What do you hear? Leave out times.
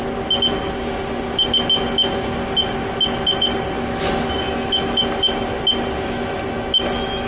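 Short, identical high beeps from the Haas CNC control panel as keys are pressed, about fifteen in irregular groups, over the steady hum of the powered-up Haas ST-30 lathe.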